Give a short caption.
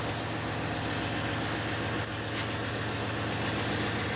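Diesel freight locomotives running.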